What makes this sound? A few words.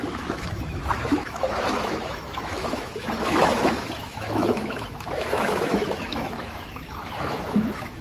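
wading footsteps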